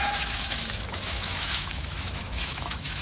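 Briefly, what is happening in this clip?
Siberian husky puppies scuffling and walking over dry leaves and dirt, a steady crackly rustling made of many small clicks.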